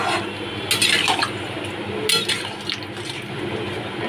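Wooden spatula stirring a watery paneer curry in a metal kadai, the gravy sloshing. It scrapes and knocks against the pan several times about a second in, with one sharper knock just past two seconds.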